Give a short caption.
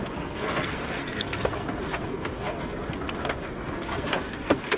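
Steady wash of wind and sea around a small open fishing boat, with a few small knocks and splashes as bait is handled in the boat.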